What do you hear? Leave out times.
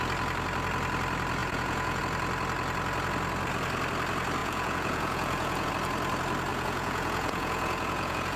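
A 1997 Ford F-350's 7.3-litre PowerStroke turbo-diesel V8 running steadily at low revs, heard through the open driver's window.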